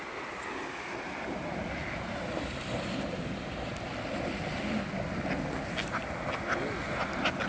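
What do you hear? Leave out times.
Waterbirds at a pond, ducks and gulls, calling over a steady outdoor background noise.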